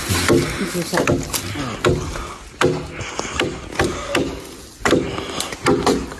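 Axe blows chopping into a felled wooden pole: irregular sharp knocks, about two to three a second, as the trunk is hewn, with people's voices talking underneath.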